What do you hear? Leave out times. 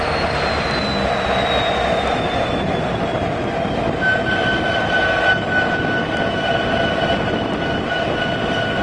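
EMD diesel locomotive running steadily while standing.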